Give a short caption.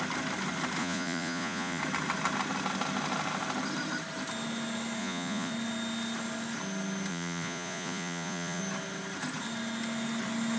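MendelMax 1.5+ 3D printer printing.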